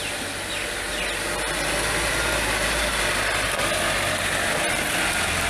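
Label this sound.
vehicle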